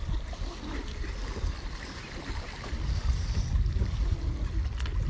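A crowd of feeding ducks splashing and churning the water as they scramble for birdseed, with wind rumbling on the microphone.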